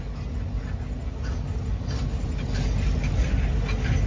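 Freight train of bottle cars rolling past at low speed: a steady low rumble of wheels on rail with scattered clicks and clanks.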